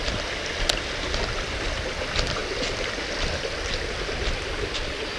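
Steady rushing of a small mountain stream, with scattered crunching footsteps on dry leaf litter and a low rumble.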